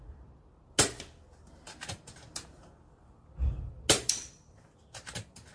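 Two shots from an FX Dreamline .22 PCP air rifle, each a quiet dull thump followed by a run of sharp metallic clicks and clacks from the metal spinner targets being hit and the rifle being cycled.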